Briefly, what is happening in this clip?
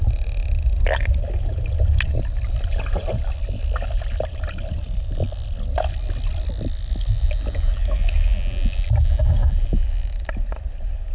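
Muffled underwater ambience.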